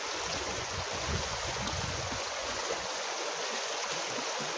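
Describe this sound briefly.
Shallow river rushing over a stony riffle: a steady, unbroken sound of running and splashing water.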